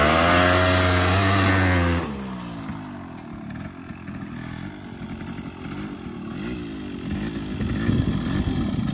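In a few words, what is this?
motorcycle engine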